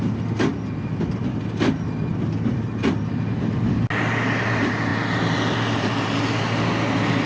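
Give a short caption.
New Holland TM165 tractor running under load as it pulls a New Holland BigBaler 1290 large square baler through wheat straw.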